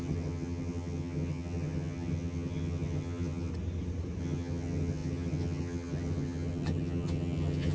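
Steady low droning hum of heavy machinery running without letting up, with a few faint knocks about three-quarters of the way through.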